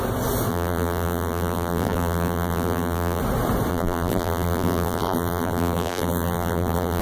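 Steady low hum with a few soft knocks and rustles scattered through it, the loudest cluster about halfway through.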